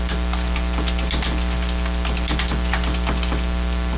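Typing on a computer keyboard: keys clicking in short irregular runs, over a steady low electrical hum.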